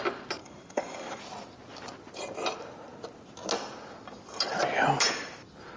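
Metal clinks and clicks of side cutters working cotter pins and washers out of a garden tractor's steel linkage: a handful of separate sharp clicks spread over a few seconds.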